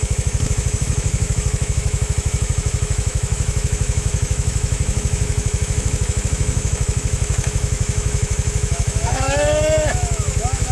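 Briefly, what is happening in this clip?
Trials motorcycle engine running steadily at low revs close by, with its pulsing exhaust note.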